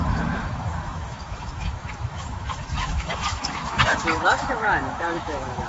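Dogs at play, with a run of whiny vocal sounds that rise and fall in pitch for about a second and a half, starting around three and a half seconds in. Under them is a low rumble of wind on the microphone.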